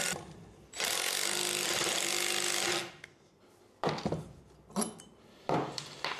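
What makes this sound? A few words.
impact wrench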